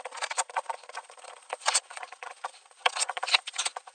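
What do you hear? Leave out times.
Whiteboard marker writing on a whiteboard.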